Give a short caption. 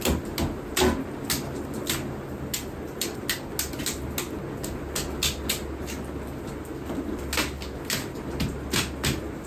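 Dead sticks being snapped by hand: a string of sharp, irregular cracks.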